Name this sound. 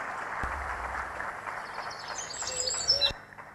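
applause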